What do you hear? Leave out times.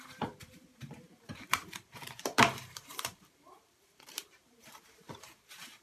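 Plastic cling film being pulled off its roll and stretched and pressed over a metal bowl: irregular crinkling and crackling.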